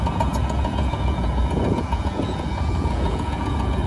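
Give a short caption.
Shantui DH17C2 LGP crawler bulldozer's diesel engine running as it works soil.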